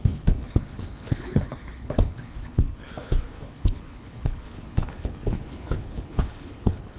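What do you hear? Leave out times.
Great Dane's tail thumping against a couch cushion as she lies on it wagging.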